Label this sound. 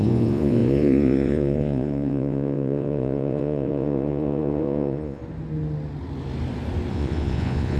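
tram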